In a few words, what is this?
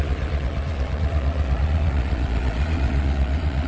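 diesel locomotive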